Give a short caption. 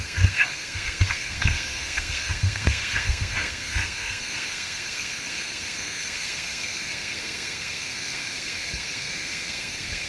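Whitewater of a large rapid-waterfall pouring over rocks close by, a steady hissing rush of water.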